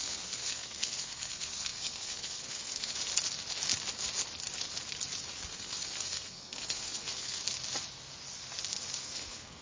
Water spray gun 1
Water gun garden hose
field-recording, garden, hose, spray, water